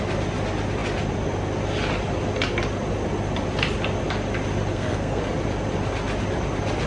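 Portable gas stove burner hissing steadily and faintly, with a few brief crinkles from a paper food packet being handled about two to three and a half seconds in.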